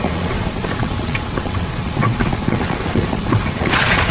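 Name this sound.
water pump bearing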